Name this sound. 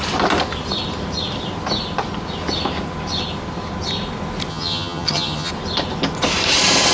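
power drill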